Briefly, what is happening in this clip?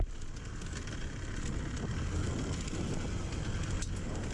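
Dirt bike engine running steadily as the bike rides a rough, rocky trail, with rattling and clatter from the bike and stones over rough ground.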